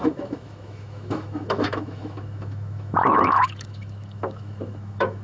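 Coolant forced out of the leaking intake manifold gasket seam beside the valve cover by air blown into the radiator: short splashes and one louder gush a little over two and a half seconds in. The leak is from a failed intake manifold gasket that a previous owner had patched with caulk.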